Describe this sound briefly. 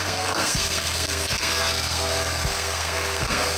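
Shrimp in a thick sauce sizzling in a stainless steel wok over a high flame as the sauce reduces into them.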